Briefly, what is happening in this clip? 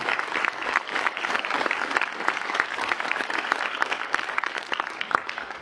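Audience applauding.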